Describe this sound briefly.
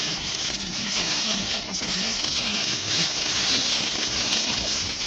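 Heavy rain beating on a car's windscreen, heard from inside the car as a dense, steady hiss.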